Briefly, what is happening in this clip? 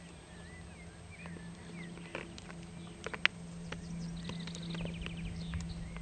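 Two male Alpine ibex sparring, their horns clashing in sharp knocks.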